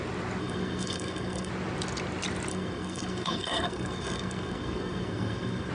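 Dressing poured from a small bowl onto a salad in a glass mixing bowl: mostly quiet over a faint steady hum, with two quick ringing clinks about halfway through as dish touches glass.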